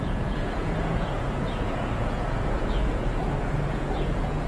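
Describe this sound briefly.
Outdoor ambience with a steady hiss and faint birds calling.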